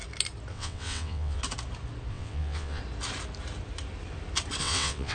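Plastic parts of a hang-on-back aquarium filter being handled: scattered clicks and knocks, with two short rustling scrapes, over a steady low hum.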